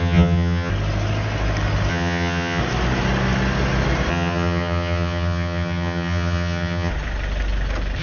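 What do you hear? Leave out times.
Pickup truck engines running off-road, the engine pitch shifting in steps several times as the revs and gears change.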